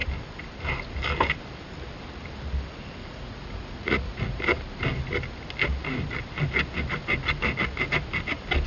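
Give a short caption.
Hand saw cutting through a skate shoe: runs of quick back-and-forth scraping strokes in bursts.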